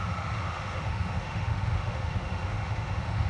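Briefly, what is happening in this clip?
ANA Airbus A320-family jet airliner's engines running as it rolls away along the runway.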